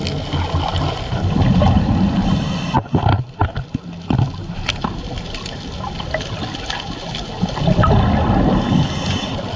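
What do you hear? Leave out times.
Underwater scuba audio.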